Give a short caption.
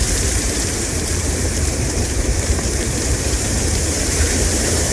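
Tent fabric rustling as the tent door is opened.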